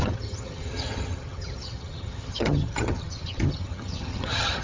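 A pair of frosted-glass casement windows being pushed open: a knock at the start, a louder knock about two and a half seconds in followed by two lighter ones, and a short rush of noise near the end.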